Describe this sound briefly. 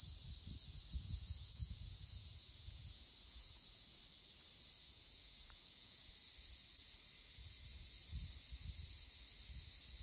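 Cicadas singing in chorus: a continuous, steady, high-pitched buzz that does not let up.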